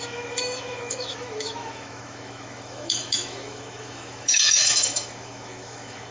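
Metal fork clinking and scraping against a ceramic mug of tea with chia seeds: a few light taps, two sharp clicks about three seconds in, then a louder clatter of metal on ceramic around the middle.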